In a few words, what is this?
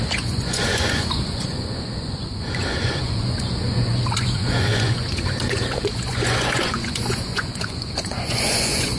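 gold pan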